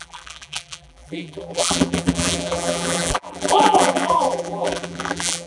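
Beyblade spinning tops launched into a clear plastic Beystadium: a loud rasping whirr starts suddenly about two seconds in and cuts off abruptly with a knock about a second and a half later. It is followed by an excited voice and a few sharp clicks of the tops striking.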